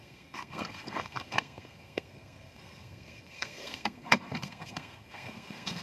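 Scattered rustling and light knocks of things being handled, with one sharp click about two-thirds of the way in.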